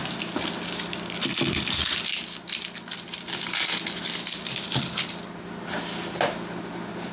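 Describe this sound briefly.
Packing tape being peeled and torn off a cardboard shipping box, with scraping and rustling of the cardboard as it is handled and the flaps are opened.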